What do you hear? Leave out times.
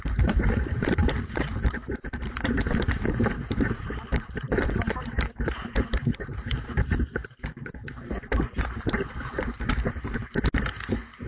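Canoe running whitewater rapids: rushing, splashing river water close to the canoe, with many irregular knocks and splashes from paddle strokes and waves throughout.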